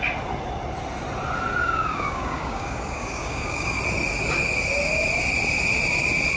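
Yamanote Line E235-series electric train starting to pull out from the platform: its inverter and traction motors whine in gliding tones, and a steady high whine joins about two and a half seconds in, over the rumble of the train.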